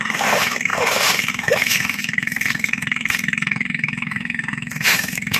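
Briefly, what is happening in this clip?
Water splashing and sloshing as people wade and swim in a lake, in irregular bursts, over a steady low hum.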